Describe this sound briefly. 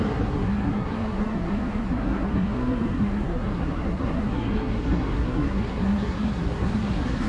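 Street traffic: a steady wash of road noise with the engines of passing motor vehicles rising and fading in it.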